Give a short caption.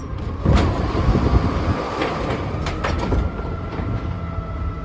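Automated side-loader garbage truck emptying a plastic recycling cart: the diesel engine rises and falls in pitch as it drives the hydraulic arm, with repeated sharp bangs and clatters as the cart is lifted, shaken out over the hopper and knocked against the arm.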